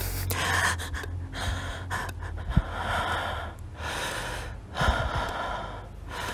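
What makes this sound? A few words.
breathing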